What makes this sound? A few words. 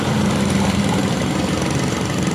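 vehicle engine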